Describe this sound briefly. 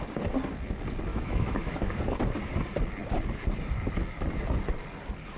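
YT mountain bike riding fast down a rooty, rocky dirt trail: tyres rolling over the ground under a steady low rumble, with frequent sharp knocks and rattles as the wheels hit roots and rocks.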